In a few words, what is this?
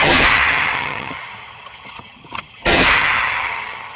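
rifle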